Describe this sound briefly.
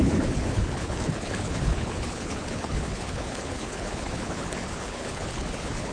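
Steady rain with thunder.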